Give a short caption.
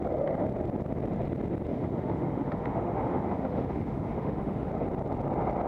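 Road traffic passing at speed close by, over wind noise on the microphone of a camera on a moving handcycle.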